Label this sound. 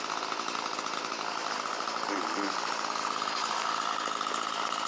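small engine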